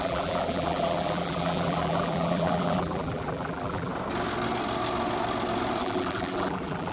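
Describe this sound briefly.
Diesel tractor engines running steadily: a John Deere 5050E and a Sonalika DI 60 RX stuck in canal mud.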